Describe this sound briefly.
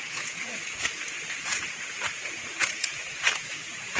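Footsteps on dry leaf litter along a forest trail.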